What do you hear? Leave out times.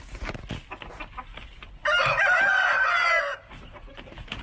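Aseel roosters sparring, with wings flapping and scuffling in short clicks throughout.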